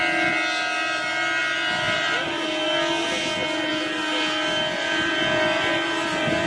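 Several horns blaring at once in a long unbroken blast, with crowd voices underneath.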